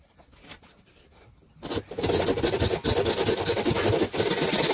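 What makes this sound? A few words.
handsaw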